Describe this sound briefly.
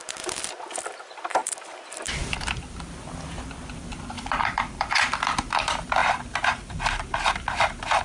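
Metal telescopic antenna being fitted into the top of a plastic toy RC transmitter and pulled out.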